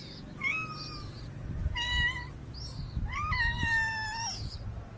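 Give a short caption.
Cats and kittens meowing for food.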